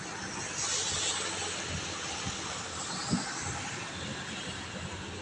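Road traffic on a flooded road: vehicle engines and tyres hissing through standing water, the hiss swelling about half a second in. A single sharp knock comes a little past the middle.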